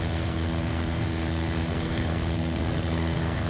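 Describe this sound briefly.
Cessna 172's piston engine and propeller running steadily during the climb-out after takeoff, an even drone with no change in pitch or level.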